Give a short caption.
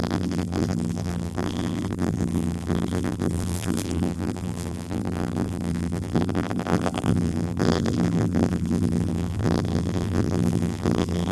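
A small domestic cat purring faintly and steadily while kneading.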